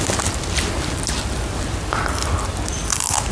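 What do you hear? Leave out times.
Fresh strawberries being bitten and chewed close to the microphone.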